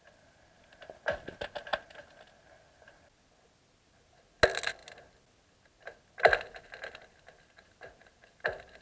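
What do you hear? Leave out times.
Newly forming first ice on a lake cracking as it sets at freeze-up, heard underwater: a series of sharp cracks, each with a short ringing tail.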